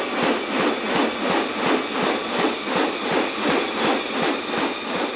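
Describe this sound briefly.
Display sounds of a male superb bird-of-paradise courting a female: a few scattered calls.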